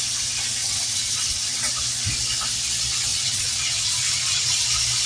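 Small whole fish frying in hot oil in a pan, a steady sizzle.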